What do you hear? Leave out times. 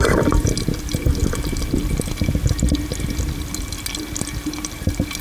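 Doburoku rice mash fermenting vigorously, picked up close to a microphone: irregular small pops and fizzing as carbon dioxide bubbles break at the surface, the sign of lively yeast fermentation.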